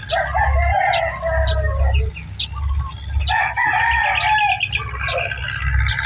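Rooster crowing twice, the second crow louder, about three seconds in, with small birds chirping.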